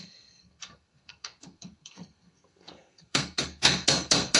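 Small hammer tapping the steel spring into place in a hand-forged Viking-style lock held in a vise, metal on iron. A few light taps, then near the end a quick run of about seven sharp strikes, roughly four a second.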